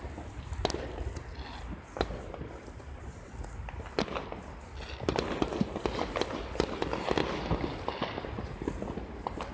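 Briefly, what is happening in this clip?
Fireworks and firecrackers going off.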